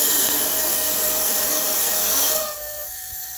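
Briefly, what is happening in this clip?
Steady hiss of a piston cooling jet flow-test rig running at 30 PSI through a Milwaukee-Eight piston oiling jet.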